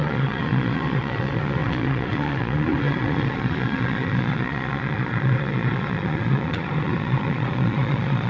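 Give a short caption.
Kobelco SK200 hydraulic excavator working, its diesel engine running steadily under load with a note that comes and goes as the boom and bucket move.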